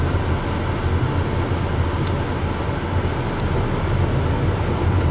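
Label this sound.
car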